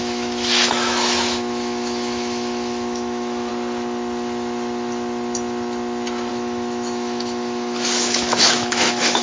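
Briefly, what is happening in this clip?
Hand socket ratchet clicking in quick runs as its handle is swung back and forth, backing off a brake caliper mounting nut.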